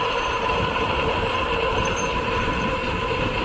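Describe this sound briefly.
Mountain bike rolling steadily on a concrete road: a constant tyre hum over a low, fluttering rumble of wind on the microphone.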